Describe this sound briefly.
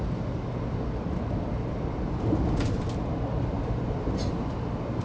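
Taiwan High Speed Rail 700T train accelerating away from a station, heard from inside the car.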